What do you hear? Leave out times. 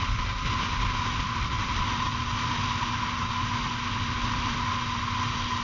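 Honda CBR250R motorcycle at a steady freeway cruise: the engine runs at constant speed with an even whine, under heavy wind noise.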